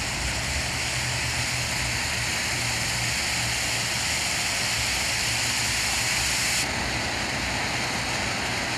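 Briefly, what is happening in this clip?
Kozy Kone cone fountain firework spraying sparks with a loud, steady hiss.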